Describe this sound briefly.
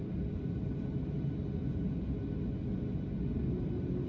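Cabin sound of a Boeing 737-800 on its takeoff roll: the CFM56-7B engines running at takeoff thrust under a rumble from the wheels on the runway, with a few sharp thumps.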